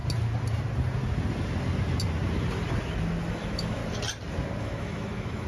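Steady low rumble and hum of shop and street background noise, with a few light clicks of metal serving tongs against steel food trays.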